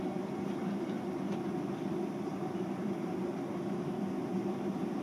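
Steady room tone: an even, unbroken hum of room ventilation or equipment fans, with no distinct events.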